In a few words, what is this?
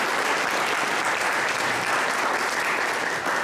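applause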